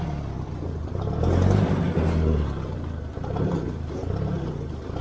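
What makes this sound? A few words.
tractor engine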